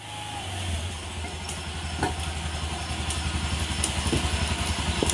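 Small motor scooter engine idling, a steady low pulsing hum that slowly grows louder, with a few faint ticks.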